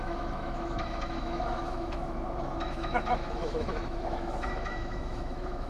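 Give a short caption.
Tour bus interior.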